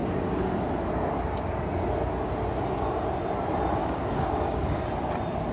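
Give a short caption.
Steady city street background: a constant mechanical drone with a few faint clicks.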